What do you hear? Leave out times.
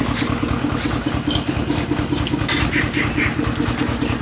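An engine running steadily, a low even throb with a few faint clicks over it.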